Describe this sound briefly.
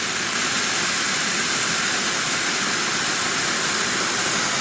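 Bundle of Jorge Bengal flares burning with a steady, loud hiss, broken by two sharp bangs.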